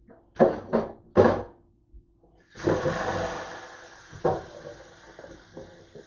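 Three quick knocks close together, then a kitchen faucet turned on about two and a half seconds in, its water running into a stainless steel sink, loudest at first and then settling to a lower, steady rush. One more knock comes about four and a half seconds in.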